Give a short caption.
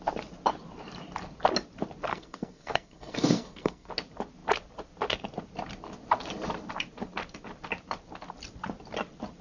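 Close-miked wet chewing of a mouthful of Korean raw beef tartare (yukhoe): many small sticky mouth clicks with occasional crunches.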